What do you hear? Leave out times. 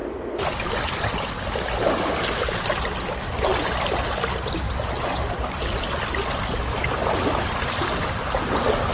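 River water running and trickling in a steady rush, over a low rumble.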